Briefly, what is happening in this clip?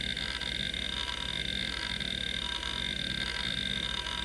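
Seagate ST3491A 427 MB hard drive running, its spindle motor whining steadily while the head actuator sweeps back and forth across the platters in rapid, continuous seeks, giving a grinding, rhythmic chatter.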